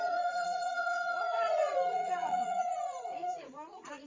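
A conch shell blown in one long, steady note while women ululate over it in gliding, wavering calls; the conch stops about three and a half seconds in and chatter takes over. This is the auspicious conch and ululation (shankha and uludhwani) sounded at a Bengali wedding rite.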